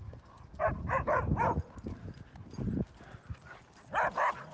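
Dogs play-fighting: a quick run of four short barks about a second in, low scuffling in between, then two more barks near the end.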